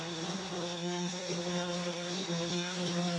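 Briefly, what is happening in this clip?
DJI Phantom 4 quadcopter's four propellers buzzing in a steady, wavering hum that grows louder as the drone comes down close.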